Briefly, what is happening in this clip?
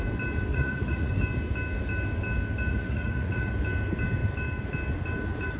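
Autorack freight cars rolling past: a steady rumble and clatter of steel wheels on the rails.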